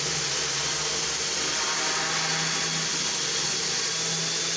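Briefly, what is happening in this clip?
A quadcopter's four 1000Kv brushless motors and propellers running while it hovers: a steady buzzing whine whose pitch wavers slightly as the motor speeds adjust.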